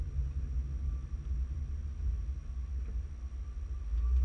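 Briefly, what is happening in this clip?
Road and engine noise inside a moving car.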